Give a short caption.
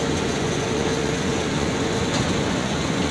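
Rice combine harvester running steadily while it cuts a standing rice crop: a constant dense machine noise with a steady hum.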